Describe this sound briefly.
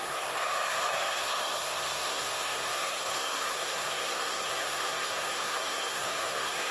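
Handheld hair dryer running on medium fan, cool setting: a steady rush of air with a faint motor whine. It swells and eases several times as it is angled and moved.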